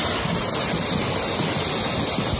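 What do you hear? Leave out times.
Waterfall rushing as a steady noise.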